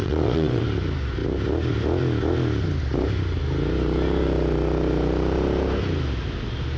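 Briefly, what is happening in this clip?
Motorcycle engine running under way, its pitch rising and falling repeatedly as it accelerates and eases off, with three short high-pitched beeps.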